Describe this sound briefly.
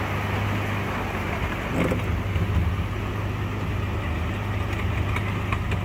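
Ride-on miniature park train running along its track: a steady low engine hum with a noisy running rumble over it.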